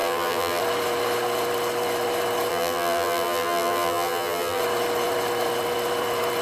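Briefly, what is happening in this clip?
Small metalworking lathe running steadily with a whine, spinning a tiny steel wrist pin in its collet while a needle file is held against it, adding a hiss.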